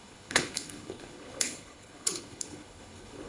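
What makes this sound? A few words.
treadle belt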